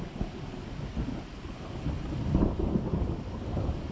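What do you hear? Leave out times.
Thunder rolling in a long low rumble that swells and fades several times.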